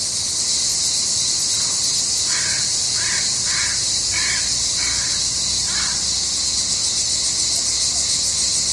Cicadas, crow, other bird and rare traffic.
Recorded in Mirada Del Mar Hotel with Zoom H2n 2ch surround mode